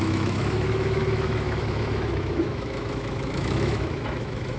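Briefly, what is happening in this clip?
Isuzu C240 four-cylinder diesel engine of a TCM FD25Z2S forklift running steadily.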